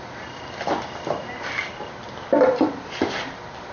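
A few short knocks and scrapes of objects being handled on a workbench, the loudest about two and a half seconds in.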